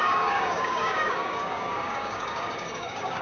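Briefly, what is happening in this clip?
Football stadium crowd.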